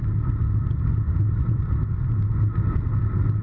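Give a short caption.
Steady, loud rumble of wind and road noise picked up by a camera on the handlebars of a road bike riding at speed in a group paceline.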